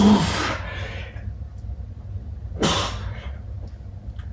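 A man's forceful breaths out, two sharp exhalations about three seconds apart, from the effort of a set of bicep curls.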